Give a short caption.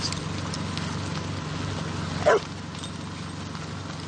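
Car rolling slowly along a dirt road: a steady low engine hum with the rustle of tyres on the dirt.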